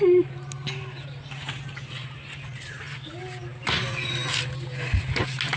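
Coconuts knocking against each other as they are handled on a pile: one sharp knock about three and a half seconds in and a few lighter knocks near the end, over a steady low hum, with short calls near the start.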